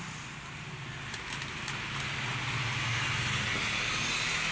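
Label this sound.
traffic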